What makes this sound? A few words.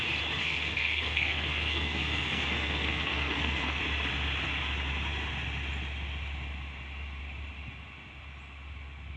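train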